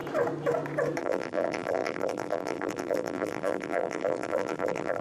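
Spoon stirring fast in a ceramic mug of instant latte, scraping the mug with a rhythmic squeak and clink about three or four times a second.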